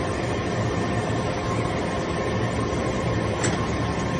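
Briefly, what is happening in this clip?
Hydraulic metal-chip briquetting press running with a steady machine hum from its pump motor.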